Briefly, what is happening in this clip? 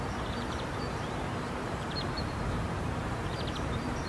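Two-car Uerdingen railbus with underfloor diesel engines, running steadily as it passes.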